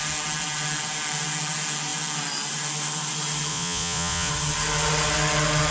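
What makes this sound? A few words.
drone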